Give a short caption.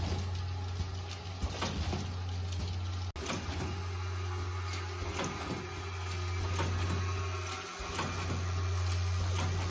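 Automatic vial filling and capping machine running: a steady low hum, typical of its vibratory bowl feeders, under irregular clinking and rattling of glass vials on the rotary table and clicking of the capping mechanism.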